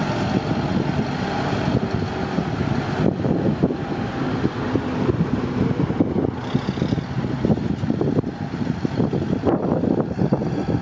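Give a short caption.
Kubota tractor's diesel engine and a dump truck's engine running, the truck raising its bed to tip out a load of soil.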